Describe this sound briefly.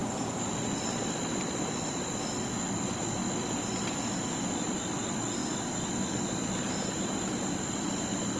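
Nighttime chorus of crickets and other insects: a steady high-pitched trill, with scattered short chirps over it and a low steady hum underneath.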